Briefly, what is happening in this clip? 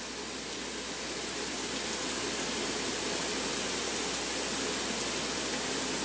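Chopped onion and garlic sizzling in vegetable oil in a small sauté pan.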